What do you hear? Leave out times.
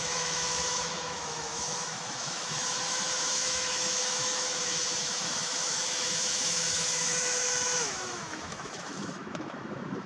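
Battery-electric RC hovercraft's motors and propellers running: a steady whine with rushing air.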